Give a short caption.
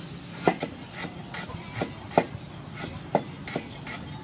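Cleaver chopping lemongrass stalks on a thick round wooden chopping block.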